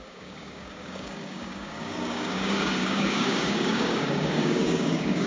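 Nissan Navara PRO-4X ute's twin-turbo four-cylinder diesel running under load as it drives through soft sand. It grows louder from about a second in and stays loud as the ute climbs away.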